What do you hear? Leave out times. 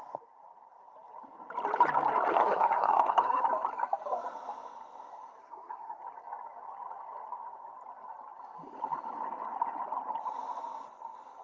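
Scuba diver breathing through a regulator underwater.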